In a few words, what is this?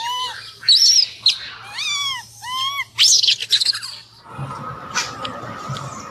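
baby monkey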